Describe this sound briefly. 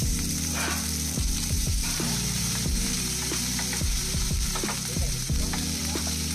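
Sliced ivy gourd sizzling in hot oil in a stainless steel frying pan. A wooden spatula knocks and scrapes against the pan over and over as the vegetables are stirred. The sizzle starts just after the opening.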